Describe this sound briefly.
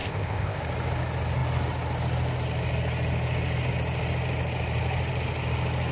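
Engine of a rice-hauling cart idling steadily with a low, even hum.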